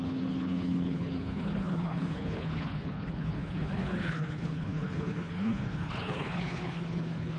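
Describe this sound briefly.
Track-day cars' engines heard from beside the track as several cars pass, their notes rising and falling in pitch as they accelerate, shift and go by, over a steadier engine hum.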